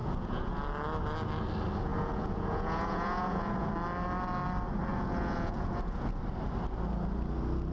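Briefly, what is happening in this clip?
A C5 Corvette's V8 engine heard from inside the cabin while it is driven hard on a race track. The revs climb several times under acceleration and drop back in between, over a steady rumble of road and wind noise.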